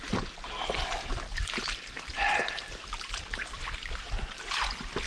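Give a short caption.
Shallow water trickling and splashing lightly in small irregular bursts as a landing net holding a Murray cod is moved about in the shallows.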